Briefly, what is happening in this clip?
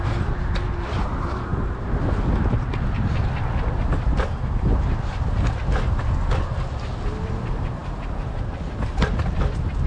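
Wind buffeting the microphone while riding a Lime electric scooter, with a steady low rumble from the wheels on concrete and irregular sharp clacks as the scooter rattles over pavement joints and cracks.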